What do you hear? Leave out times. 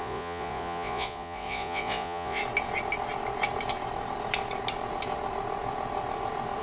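KitchenAid stand mixer switched on, its motor running steadily with the flat beater turning in the stainless steel bowl, with sharp clicks now and then.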